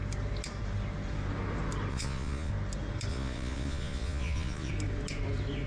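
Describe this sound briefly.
Light clicks and clinks of small objects being handled at an offering-lamp counter, eight or so scattered through, over a steady low rumble.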